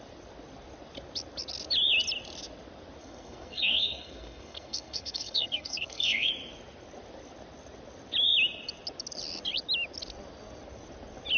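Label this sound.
bird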